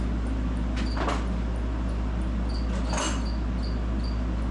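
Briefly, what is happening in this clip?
Hand tools and parts being handled at a workbench and tool chest: several separate clinks and clunks scattered through, over a steady low hum.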